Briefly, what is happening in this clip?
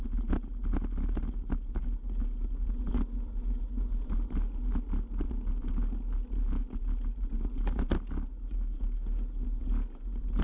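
Bike rolling over a rocky dirt trail, heard from a handlebar-mounted camera: a steady low rumble of wind and vibration with frequent short knocks and rattles as the front tyre hits stones.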